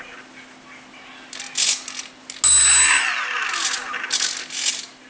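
Small electric motor on a foam RC jet spinning a two-blade pusher propeller in short throttle blips: it is winding down at the start, is throttled up sharply about two and a half seconds in with a high whine, then winds down again with falling pitch.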